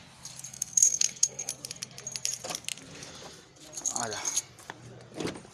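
Metal keys jangling and clinking in irregular bursts, a cluster from about half a second in and another shorter one near the end, over a steady low hum.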